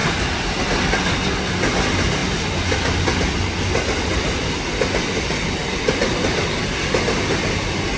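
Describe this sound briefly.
Container freight train's wagons rolling past close by, a steady loud noise of wheels on the rails.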